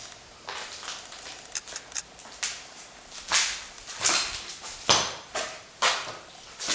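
Footsteps crunching over burnt debris and rubble, about one step a second, louder in the second half.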